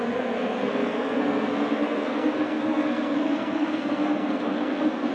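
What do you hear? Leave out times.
A pack of Legends race cars running on a dirt oval, many motorcycle-derived engines at high revs together. The engine notes rise in pitch again and again as the cars accelerate out of the turns.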